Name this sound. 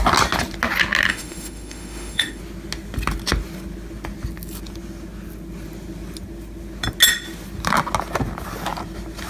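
fork and bowl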